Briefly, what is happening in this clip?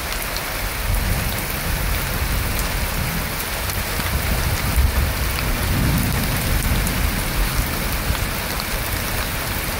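Steady rain falling, with scattered drop ticks.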